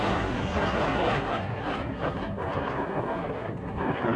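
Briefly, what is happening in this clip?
Wind rushing over the microphone of a mountain bike's onboard camera, mixed with the tyres rolling fast over dirt and gravel on a downhill forest trail.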